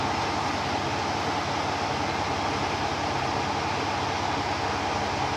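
JR Shikoku KiHa 54 diesel railcar's engine idling steadily, an even rumble with a hum around it.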